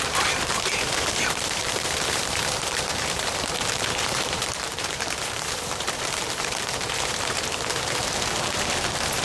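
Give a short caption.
Steady rain pattering, an even dense crackle with a few sharper drops standing out.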